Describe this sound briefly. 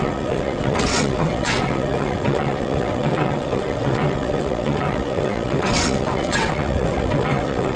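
Early-1900s Nayler hot tube oil engine running steadily, on its first run after repairs to the inlet valve seats and resetting of the exhaust valve clearances.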